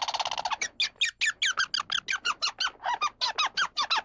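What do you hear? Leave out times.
Rapid squeaky animal calls.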